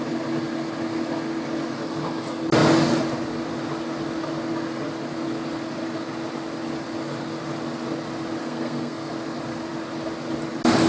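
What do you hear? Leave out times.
Fried noodles cooking in a steel wok over a low gas flame, a wooden spatula stirring and scraping through them, over a steady mechanical hum.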